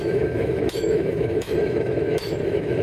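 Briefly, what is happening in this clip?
Hand-hammer blows on red-hot leaf-spring steel worked over a splined shaft on an anvil.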